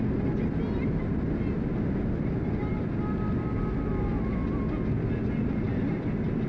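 Steady low road and engine noise heard from inside a moving vehicle travelling along a city street.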